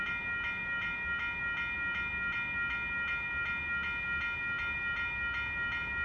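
Railroad crossing bell ringing steadily, about three strikes a second, over the low rolling noise of a freight train's covered hopper cars passing over the crossing.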